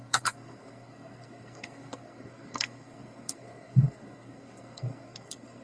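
Sparse, sharp computer mouse clicks over a faint steady hum, with three dull low thumps in the second half, the loudest about four seconds in.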